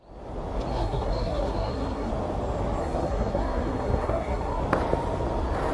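Steady outdoor background noise with a low rumble, fading in over the first half-second, with a few faint high bird chirps and a couple of soft clicks.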